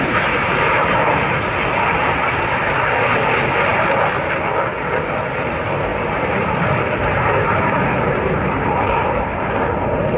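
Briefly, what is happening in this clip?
Airshow aircraft flying over.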